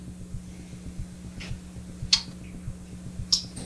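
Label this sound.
keyboard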